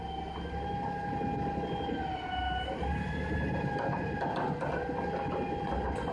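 Grapple truck's diesel engine running with a steady whine from the hydraulic boom as the claw swings down. About three and a half seconds in come several clanks and knocks as the claw bites into the pile of debris.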